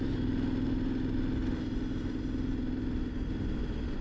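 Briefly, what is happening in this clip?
KTM 1090 R motorcycle's V-twin engine running at low street speed.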